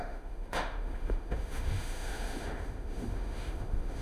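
Laptop bottom-cover clips snapping loose as a plastic spudger pries the cover up: one sharp click about a second in, then a couple of fainter clicks.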